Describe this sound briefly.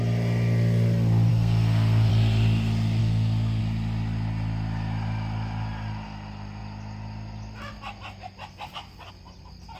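Village chickens clucking in short runs.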